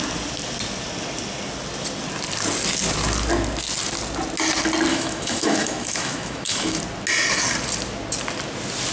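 A spoon stirring thick, coarse carrot chutney in a bowl: soft wet mixing sounds with scattered sharp clinks and scrapes of the spoon against the bowl, a few of them louder than the rest.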